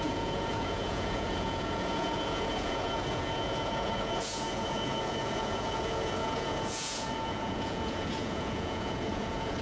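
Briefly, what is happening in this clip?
A train running through the station, with steady wheel and rail noise throughout.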